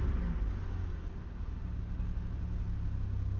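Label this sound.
car engine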